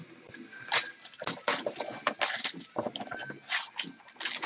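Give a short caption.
Trading cards handled and flicked through in the hands: a string of irregular sharp clicks and light snaps, with faint rustling between them.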